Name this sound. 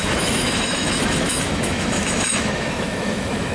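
freight train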